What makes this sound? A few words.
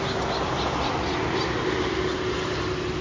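fishing reel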